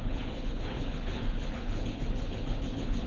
Diesel shunter passing by. Kazansky Railway Station. Moscow, 8 October 2021. Around 7.30 PM
Diesel shunter passing by. Kazansky Railway Station. Moscow, 8 October 2021
train, rail, trains, shunter, rail-road, railroad, binaural